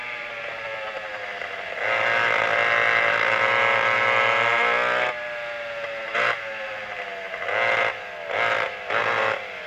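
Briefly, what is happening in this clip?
Pair of McCulloch 87 cc two-stroke kart engines being driven hard, revving up in long loud pulls with rising pitch and cutting back sharply between them.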